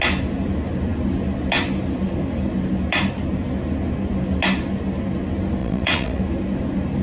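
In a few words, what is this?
metronome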